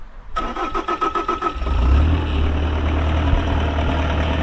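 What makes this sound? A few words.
skid steer engine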